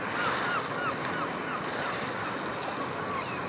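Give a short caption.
Strong wind and surf.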